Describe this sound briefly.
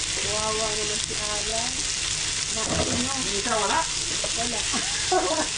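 Two whole fish frying in oil on an electric griddle, a steady sizzle throughout.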